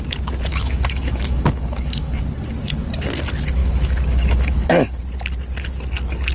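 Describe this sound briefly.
Close-miked mukbang eating: chewing and biting grilled chicken and raw greens.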